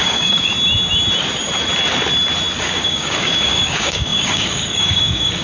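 Tropical forest insects, cicadas and crickets, droning steadily in several high, even tones. A quick run of five or six small rising chirps sounds about a second in, soft low thumps come and go, and a sharp click stands out a little after four seconds in.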